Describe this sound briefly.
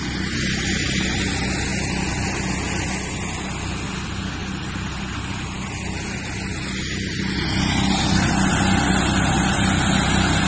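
5TGS-60-2C multi-crop thresher running steadily.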